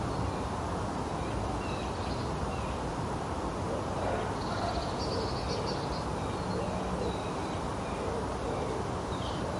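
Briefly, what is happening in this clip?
City garden ambience: a steady low hum of distant city noise, with wild birds giving many short chirps and, now and then, a harsher raspy call.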